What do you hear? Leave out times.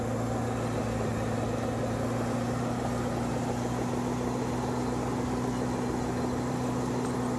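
Caterpillar D7R crawler dozer's diesel engine running steadily under work.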